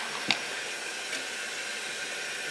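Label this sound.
rifle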